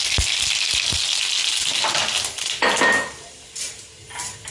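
Mustard seeds spluttering in hot mustard oil in an aluminium kadai: a hiss with sharp pops for about the first three seconds, then a short ringing metal clink, after which the sound drops away to faint.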